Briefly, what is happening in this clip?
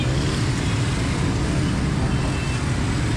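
Street traffic, with motor engines rumbling steadily and unbroken.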